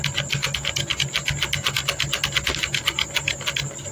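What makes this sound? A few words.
computer keyboard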